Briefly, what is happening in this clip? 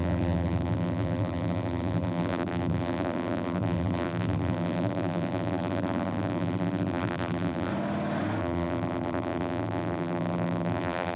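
Lifted mud truck engines running hard through water and mud, revs held high with small swings.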